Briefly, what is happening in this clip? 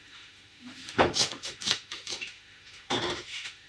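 Kohlrabi being peeled on an upright floor blade: about ten short, crisp scrapes and cuts in uneven groups.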